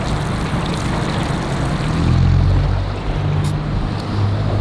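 Yamaha 70 hp outboard motor running with the boat under way, over a rush of wind and water. The engine gets louder about one and a half seconds in as the throttle comes up.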